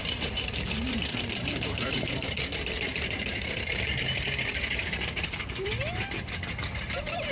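Night insects chirping in a dense, steady pulsing chorus, with low murmuring voices under it. A cat gives a short rising meow about five and a half seconds in, and a louder meow just before the end that is the loudest sound.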